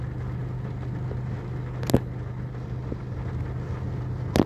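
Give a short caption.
A vehicle engine running with a steady low hum.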